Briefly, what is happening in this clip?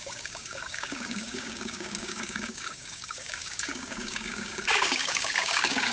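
Running water splashing and trickling steadily.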